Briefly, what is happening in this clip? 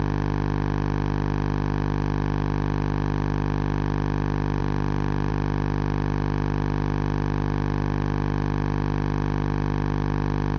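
A loud, steady hum made of many tones, strongest low down, that does not change at all throughout. It has none of the rise, fall and breaks of voices chanting.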